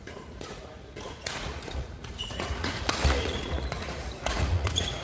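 Badminton hall sounds: scattered sharp racket-and-shuttlecock hits and thuds, mixed with short squeaks of court shoes on the wooden floor.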